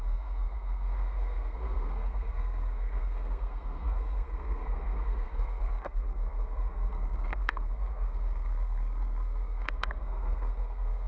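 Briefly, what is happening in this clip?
Riding a motorcycle: steady, loud wind rumble on the bike-mounted camera's microphone with the motorcycle running beneath it, and a few short clicks.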